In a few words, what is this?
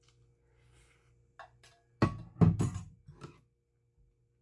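spoon and bowl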